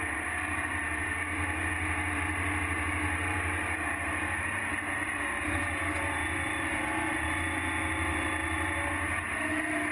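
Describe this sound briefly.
Tractor engine running steadily while towing a pull-type earthmoving scraper across a dirt field, heard loud and close from a camera mounted on the rig.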